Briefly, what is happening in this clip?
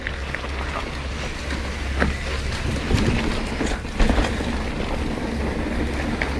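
Wind buffeting the action camera's microphone and tyres rushing over a dirt trail as a Yeti SB100 mountain bike descends, with scattered knocks and rattles from the bike over bumps.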